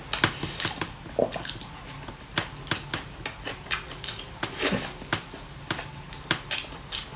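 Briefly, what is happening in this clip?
A person eating close to the microphone.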